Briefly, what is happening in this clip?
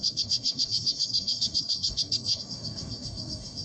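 Strawberry poison dart frog (Bastimentos morph) calling.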